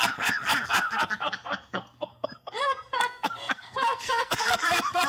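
Two women laughing together in quick pulses, easing off for a moment in the middle and then starting up again.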